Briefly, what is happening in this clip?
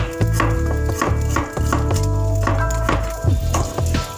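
Cleaver chopping carrots on a wooden cutting board.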